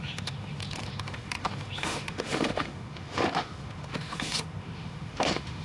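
Handling sounds from a wooden birdhouse being opened and emptied: scattered knocks and clicks with light scrapes and creaks from its hinged panels and the boxes packed inside, over a steady low rumble.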